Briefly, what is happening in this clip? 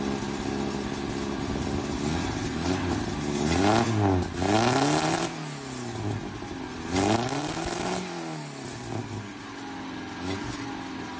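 Volvo 240 engine running through a vertical tractor-style exhaust stack with a flap cap.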